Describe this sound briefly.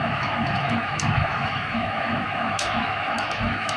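Small neodymium magnet spheres clicking as they snap onto a hand-held cluster of balls.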